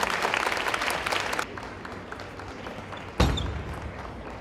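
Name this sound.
table tennis ball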